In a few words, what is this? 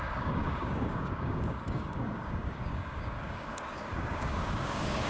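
vehicle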